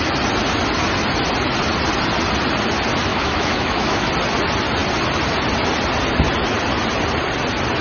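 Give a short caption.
Steady rush of water pouring through a concrete dam spillway bay as a wooden stop log is lifted out.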